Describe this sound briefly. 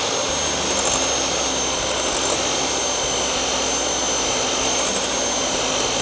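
Electric hand mixer running steadily, its twin beaters whipping eggs and sugar in a glass bowl: a constant motor whine with a steady high tone.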